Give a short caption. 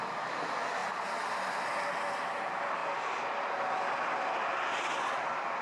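Steady jet engine noise of a Boeing 747 landing and rolling along the runway.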